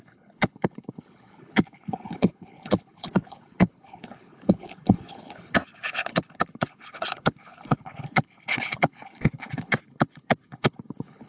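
Stylus tapping and scratching on a tablet screen during handwriting: many sharp, irregular clicks with soft scraping between them, thinning out about ten and a half seconds in.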